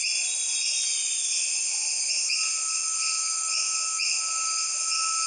Afternoon recording of a upland forest in the Peruvian Amazon. Of note are lots of Adenomeera rain frogs, a tinamou, etc.
Check out my work on IG @ musingsofjoe